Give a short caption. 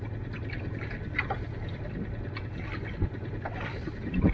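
Small waves lapping and slapping irregularly against a boat's hull, over a steady low rumble.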